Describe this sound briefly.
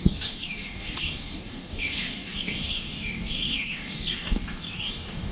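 A faint dawn chorus of many birds singing at once, their short chirping notes overlapping throughout.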